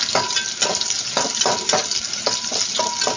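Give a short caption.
Sliced onions frying in hot oil in a metal pot, sizzling steadily while a metal spoon stirs, scrapes and clinks against the pot.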